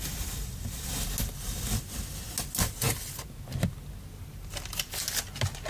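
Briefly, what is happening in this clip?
Hands handling a sheet of gouache-painted cardboard on a wooden table: soft rubbing and rustling.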